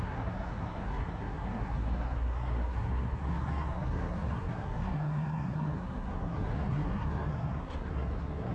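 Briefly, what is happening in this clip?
City street traffic: motor vehicle engines running close by over a steady rush of road noise.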